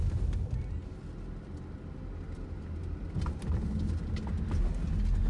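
Car running, heard from inside the cabin: a steady low rumble, with a few short clicks in the second half.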